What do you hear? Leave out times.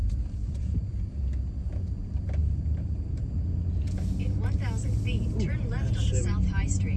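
Steady low rumble of engine and tyre noise heard from inside a truck's cabin while driving slowly down a street.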